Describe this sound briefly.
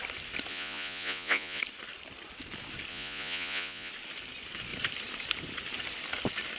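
Mountain bike riding a rough dirt trail: a steady rumble and crackle of the tyres on dirt and stones, with frequent sharp knocks and rattles from the bike over bumps.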